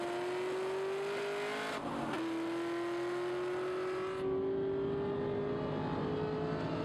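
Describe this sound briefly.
A Whipple-supercharged 2003–04 Mustang SVT Cobra V8 accelerating hard at full throttle in highway roll races, its engine note climbing steadily in pitch and dropping back at each upshift, over several runs cut together.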